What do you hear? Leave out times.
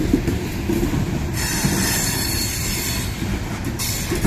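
Freight train of covered hopper cars rolling slowly past close by: a steady rumble of steel wheels on rail, with clicks over the rail joints.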